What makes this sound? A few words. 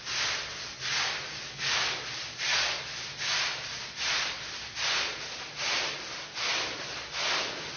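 scrub brush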